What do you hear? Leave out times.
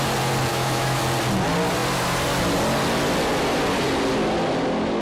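Supercharged drag-racing engine of a top alcohol race car idling with a wavering, uneven note.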